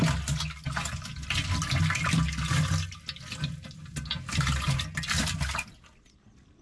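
Water pouring and splashing loudly off a fish trap as it is hauled out of the water, rushing and uneven, cutting off about five seconds in.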